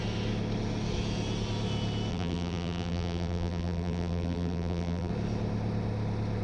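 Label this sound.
skidder engine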